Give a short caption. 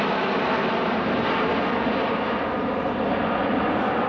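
Boeing 747-400 jet airliner climbing overhead after takeoff, its four Rolls-Royce RB211 turbofans giving a loud, steady roar.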